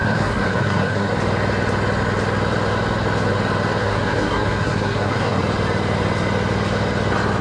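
A riding lawn tractor's engine running at a steady speed as it tows a spike aerator-seeder across a lawn.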